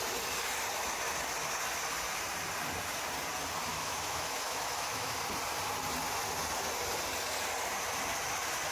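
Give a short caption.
Hornby OO gauge InterCity 125 model train running on its track.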